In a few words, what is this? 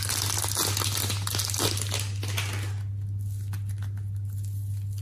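plastic bag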